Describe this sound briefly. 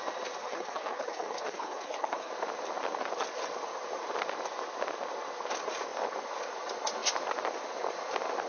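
Driving noise of an electric go-kart with a Motenergy ME0709 brushless motor and belt drive.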